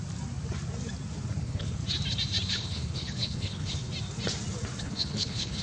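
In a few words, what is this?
bird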